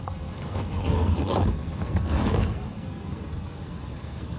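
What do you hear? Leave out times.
A vehicle engine running steadily at low revs.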